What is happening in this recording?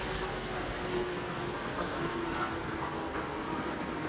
Sound effects > Vehicles
tram distant decelerating
Tram decelerating at a small distance with a nearby slow-moving car with winter tyres passing by. Recorded on a parking lot-tram crossing with the default device microphone of a Samsung Galaxy S20+. TRAM: ForCity Smart Artic X34
deceleration, transport